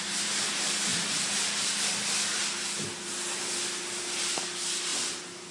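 Double-sided-tape applicator being run along masking tape, the tape unwinding and rubbing down as it is laid: a steady rough hiss that swells and eases, over a faint low hum.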